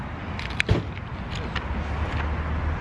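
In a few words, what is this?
traffic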